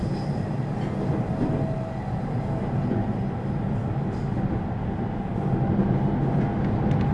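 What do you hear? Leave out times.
Running noise of a JR East 209 series (2100 subseries) electric multiple unit heard from inside the passenger car: a steady rumble of wheels on rail with motor and gear hum between stations.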